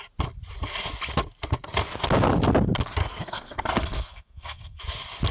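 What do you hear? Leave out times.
Roosevelt elk rubbing its fur against a trail camera.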